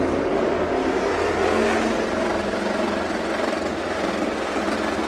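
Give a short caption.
Loud, steady drone of MotoGP race-bike engines running.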